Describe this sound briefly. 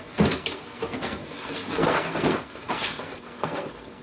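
Handling noises: a few knocks and scuffs as things are set down and moved.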